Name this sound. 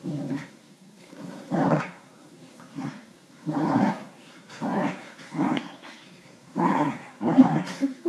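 dog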